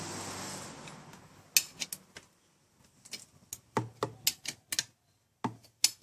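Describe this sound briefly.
Box-end wrench clinking on bolt heads as the throttle-body and intake bolts on a Kia Sportage 2.0 engine are tightened again.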